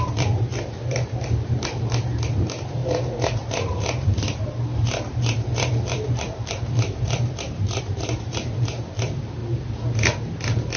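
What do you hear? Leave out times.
Plastic comb being scratched close to a microphone.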